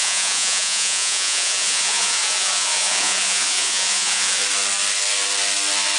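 A 3.5-million-volt Tesla coil firing spark discharges into the air, giving a loud, steady electric buzz at one fixed pitch with a harsh crackling hiss over it.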